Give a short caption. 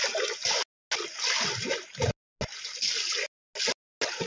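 Water splashing and sloshing as a man sweeps and slaps the surface of a shallow stream pool with his hands.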